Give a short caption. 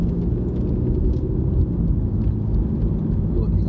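Car engine and road noise heard from inside the cabin as the car drives on through an intersection: a steady low drone with an engine hum.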